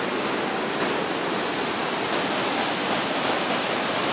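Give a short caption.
Hogenakkal Falls.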